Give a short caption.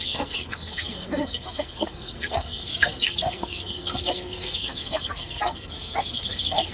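Chickens at feed: a constant chorus of chicks peeping in quick, high, downward chirps, with hens clucking lower now and then and occasional sharp taps.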